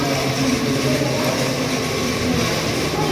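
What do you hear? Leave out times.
Indistinct background voices of people over a steady hum.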